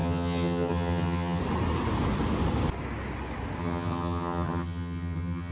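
Steady background rumble and hiss with no single clear source. It steps quieter about two and a half seconds in, and again near the end.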